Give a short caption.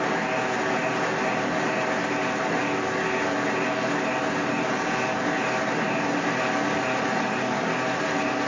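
Plastic granule (dana) making machine, a 90 mm extruder line with strand pelletizer, running steadily: a constant mechanical drone made of several steady tones, with no change in speed.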